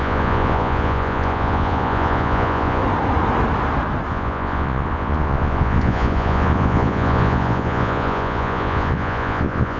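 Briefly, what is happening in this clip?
Jet airliner engine noise: a continuous rushing rumble that swells and eases several times.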